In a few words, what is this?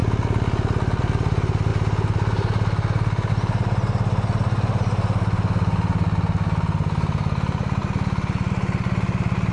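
motorcycle engine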